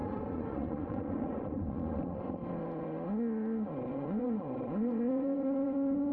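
Traxxas Jato 3.3's TRX 3.3 two-stroke nitro engine running at speed, heard from a camera mounted on the car. About halfway through, its revs dip and rise twice as the throttle is lifted and reapplied, then climb steadily as the car accelerates.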